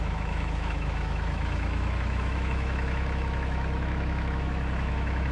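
Compact diesel tractor with a front-end loader, its engine running steadily as it drives, heard close up from the operator's seat.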